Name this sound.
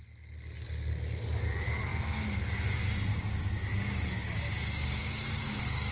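string trimmer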